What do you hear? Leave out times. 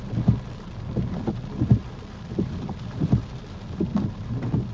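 Rain drumming on a car's roof and windshield, heard from inside the car: a steady patter with frequent louder drop hits.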